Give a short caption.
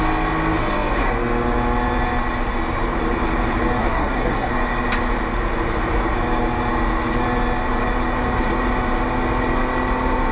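Spec E36 BMW race car's straight-six engine running hard at race pace, its pitch climbing through the gears and dropping back off in repeated swings. A steady high whine runs over the engine note.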